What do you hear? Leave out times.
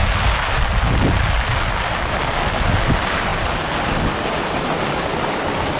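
Heavy rain falling steadily, a dense hiss of water.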